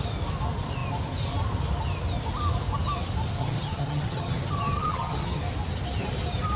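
Wild birds calling in the background: many short, high chirps falling in pitch, and a lower drawn-out call that drops at its end about four times, roughly every two seconds, over a steady low rumble.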